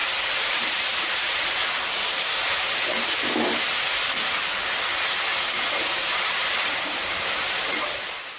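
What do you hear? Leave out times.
Grated bottle gourd sizzling as it fries in ghee in an aluminium kadhai, a steady hiss. A metal spoon scrapes and clicks against the pan now and then as it is stirred.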